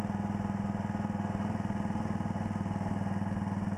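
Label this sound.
motorcycle engine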